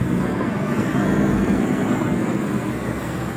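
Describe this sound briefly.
Heavy diesel engine running steadily under load, with a faint high whine slowly rising and falling.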